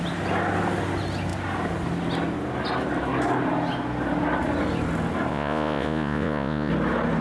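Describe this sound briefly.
Boeing B-17 Flying Fortress's four radial piston engines droning steadily as the bomber flies past, slowly growing louder.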